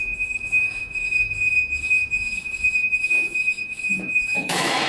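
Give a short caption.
Cold-storage unit's alarm buzzer sounding a steady high-pitched tone, signalling a fault on the refrigeration unit.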